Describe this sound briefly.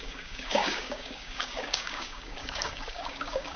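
Hot-spring water trickling and splashing as it flows continuously into a brimming open-air bath.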